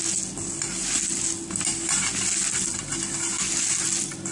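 Hand mixing and kneading a moist mash of crushed green chickpeas and cornflour in a stainless-steel bowl: irregular squishing and scraping, with a few light clicks against the bowl.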